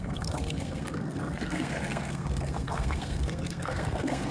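Lake water trickling and lapping around a stand-up paddleboard as it is paddled, with scattered small splashes and drips under a steady low rumble.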